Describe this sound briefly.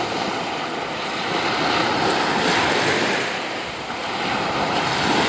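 Small sea waves breaking and washing in at the shoreline.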